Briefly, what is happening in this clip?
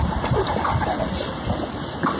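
A Kiko doe and her newborn kid shifting about in straw while the kid nurses, with several short, soft calls and small low thuds scattered through.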